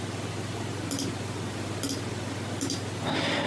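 Three faint clicks of a computer mouse about a second apart, each a quick double click, over near silence, with a soft breath near the end.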